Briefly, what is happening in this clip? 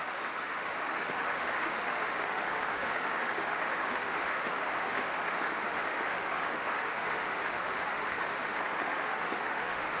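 Football stadium crowd and players applauding steadily, a sustained tribute applause with dense, even clapping.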